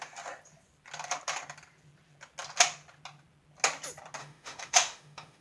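Light, irregular plastic clicks and clacks from a toy Nerf foam-dart blaster being handled and worked, a few sharp ones about a second apart.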